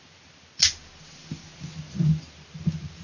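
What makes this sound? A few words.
pocket knife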